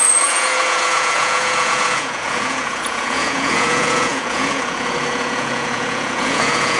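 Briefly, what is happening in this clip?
Iveco side-loader garbage truck working a street: its diesel engine runs and pulls the truck away under load, and its hydraulic lift arm works as it tips bins, with steady whining tones over the engine and the hiss of air brakes.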